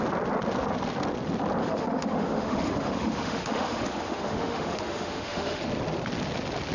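Wind buffeting an outdoor camera microphone: a loud, uneven rushing noise that rises at the start and then holds.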